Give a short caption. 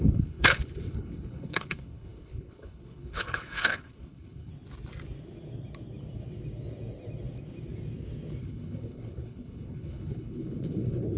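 Freshly cast lead toy parts and metal tools handled on a steel plate: scattered sharp clinks and taps.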